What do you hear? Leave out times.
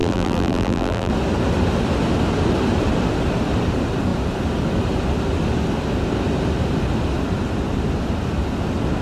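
Hurricane wind blowing and gusting against a house, heard from inside.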